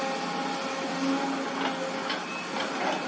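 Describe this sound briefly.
JCB hydraulic excavator running steadily with a whining hum, and a scattering of short sharp knocks and clanks as it works its bucket and loads soil into a dump truck.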